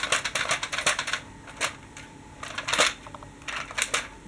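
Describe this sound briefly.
Plastic toy tram clicking and rattling as it is handled and turned over in the hand: many quick, irregular light clicks and taps.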